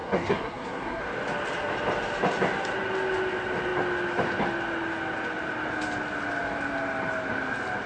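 Ride sound of a JR East E233 series 8000 subseries electric train slowing for a station stop: the traction motor whine falls slowly in pitch over a steady high whine, with a few wheel clicks over rail joints in the first half.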